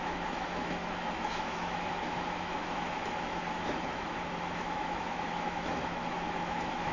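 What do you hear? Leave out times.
JR Kyushu 811 series electric train running at a steady speed, heard from inside the car: a constant high-pitched whine of the kind called the "jet sound" (ジェット音), here very harsh, over steady rumble and rolling noise from the wheels on the rails.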